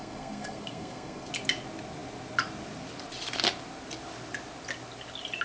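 A plastic drink bottle handled and opened, with scattered clicks and crackles, then a drink poured into a glass, with a few splashy ticks near the end. A steady low hum runs underneath.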